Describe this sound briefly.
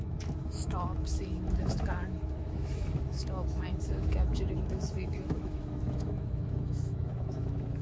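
Steady low rumble and droning hum of a moving vehicle, heard from inside the passenger cabin, with the hum's pitch shifting slowly as the vehicle travels.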